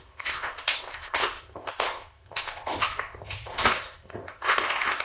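Water being gulped from a thin plastic water bottle, the plastic crackling as it is squeezed and collapses, in quick repeated bursts about two or three a second.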